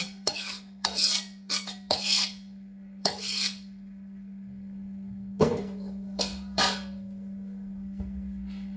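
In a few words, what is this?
kitchen utensils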